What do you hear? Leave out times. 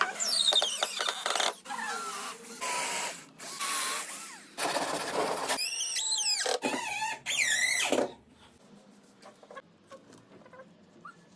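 A run of quickly cut woodworking tool sounds: a cordless drill running and boring or driving screws into OSB board, its motor whining up and down in pitch, with squeaks and rubbing between cuts.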